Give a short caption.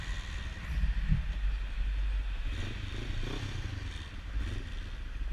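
Motorcycle engine heard from an onboard camera while riding slowly through town.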